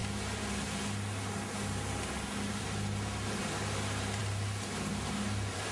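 Yacht's engine running steadily with a low hum, over a continuous rush of wind and water.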